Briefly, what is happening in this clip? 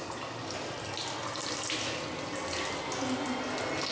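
Water running steadily from a metal faucet into a tiled trough sink.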